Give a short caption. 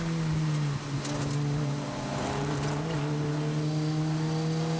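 Mazda MX-5 race car's four-cylinder engine heard from inside the cockpit, pulling at high revs with its pitch climbing slowly, and dropping and rising again a few times as the driver changes gear.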